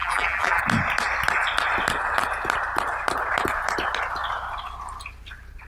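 Audience applauding, with loud single claps standing out at an even pace of about three a second; the applause dies away near the end.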